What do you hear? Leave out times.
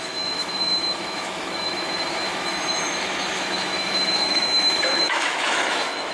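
Freight train with diesel locomotives rolling slowly past, its wheels giving a steady high-pitched squeal over the rumble of the cars and the running engines.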